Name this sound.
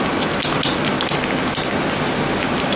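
hedgehog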